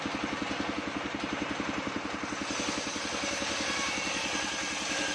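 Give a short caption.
Petrol-engine-driven table circular saw running steadily while its blade rips a log into boards. The hissing cutting noise comes and goes with each pass through the wood, over a steady engine drone.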